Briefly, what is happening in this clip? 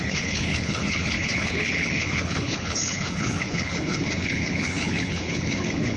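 Passenger train coaches rolling steadily past along a station platform, the wheels clacking over the rail joints.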